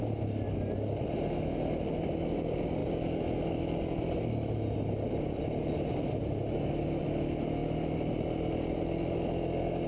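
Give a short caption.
ATV engine running under way on a gravel trail, its pitch shifting up and down several times as the throttle and speed change, over a constant low rumble.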